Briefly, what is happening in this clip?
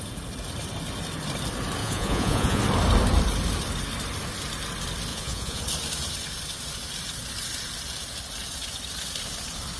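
Road traffic passing close by.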